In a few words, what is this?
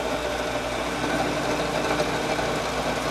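milling machine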